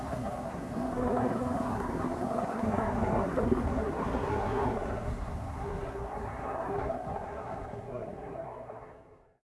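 Steady engine drone, several steady pitches over a low rumble, swelling a little about one and a half seconds in and fading out at the end.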